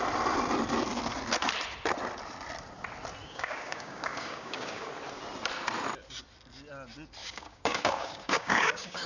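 Skateboard wheels rolling over rough asphalt and concrete, broken by sharp clacks of the board popping and landing, with a cluster of knocks near the end.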